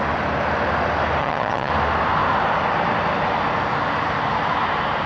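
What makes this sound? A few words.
jet airliner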